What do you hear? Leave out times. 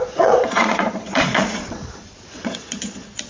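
A dog barking repeatedly in short, irregular barks.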